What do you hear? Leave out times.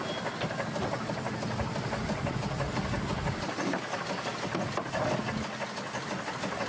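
Steam launch's compound steam engine and vacuum pump running steadily, a continuous mechanical clatter with steam hissing over it.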